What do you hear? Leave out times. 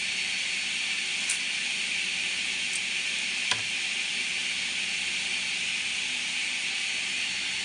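Steady whirring hiss of workshop machinery running.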